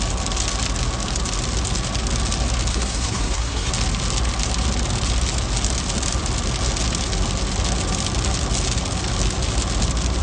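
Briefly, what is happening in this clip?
Steady road noise inside a moving car in heavy rain: low engine and tyre rumble on the wet freeway, with rain hitting the windshield.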